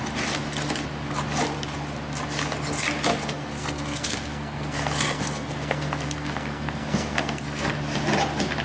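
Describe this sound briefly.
Cardboard box being opened and handled: flaps bent back and packaging and papers rustling, in irregular crackles and scrapes over a steady low hum.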